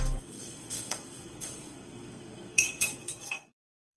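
Metal bar spoon clinking against a glass of crushed ice while a drink is stirred: one loud clink, a couple of lighter ones, then a quick run of clinks near the end before the sound cuts off.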